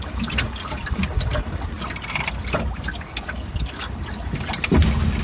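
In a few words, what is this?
water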